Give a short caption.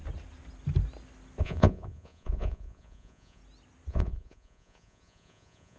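A few irregular dull thumps and knocks.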